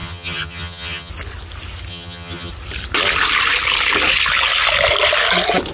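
Water poured in a stream onto a large gutted fish and splashing off its flesh as hands scrub and rinse it. The pouring starts suddenly about two and a half seconds in and stops shortly before the end, after quieter handling sounds.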